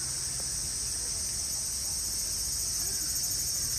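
A steady, unbroken chorus of cicadas buzzing high, over a low background rumble and faint distant voices.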